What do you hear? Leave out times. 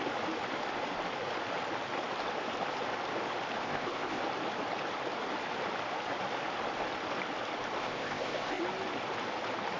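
Spring-fed stream running over rocks in small cascades: a steady, continuous rush of water.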